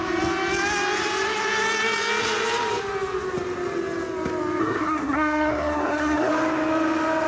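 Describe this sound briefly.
Several ModLite race cars' engines running at racing speed around a small oval.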